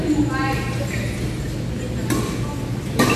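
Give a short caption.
Badminton rackets striking a shuttlecock during doubles rallies: sharp hits at irregular intervals, echoing in a large sports hall, with voices around.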